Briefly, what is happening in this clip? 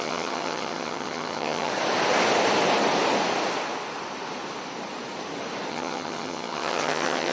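Ocean surf breaking on a beach.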